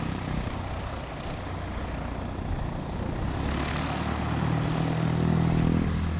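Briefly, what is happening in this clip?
Light propeller aircraft's piston engine running with a steady drone.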